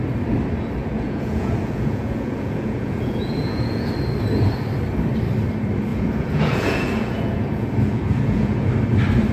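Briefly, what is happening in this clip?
Passenger train rolling alongside a station platform.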